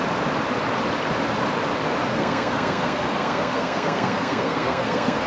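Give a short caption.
Shallow rocky stream rushing and splashing over boulders in small rapids, a steady loud rush of water.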